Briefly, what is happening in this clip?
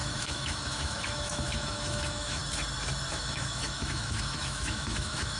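Hands kneading a soft egg dough on a granite countertop.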